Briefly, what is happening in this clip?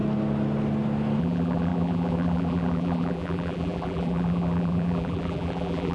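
A car driving at motorway speed, heard from inside the cabin: a steady engine note over continuous tyre and wind noise.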